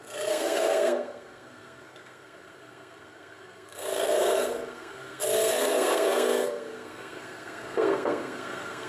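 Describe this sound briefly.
Skew chisel cutting wood on a spinning spindle on a wood lathe.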